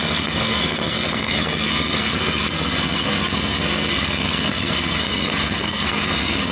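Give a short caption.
Motor and propeller of an FPV model aircraft heard from its onboard camera: a steady whine with small rises and falls in pitch over a rushing noise.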